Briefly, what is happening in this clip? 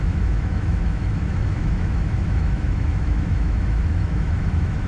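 Steady airliner cabin noise inside a Boeing 787-9: a constant low rumble of engines and airflow with a faint steady whine above it, unchanging throughout.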